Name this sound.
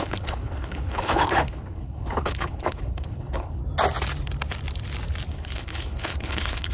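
plastic packaging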